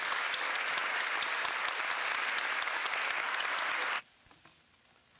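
Audience applauding after a school concert band's piece. The applause starts right away and cuts off abruptly about four seconds in.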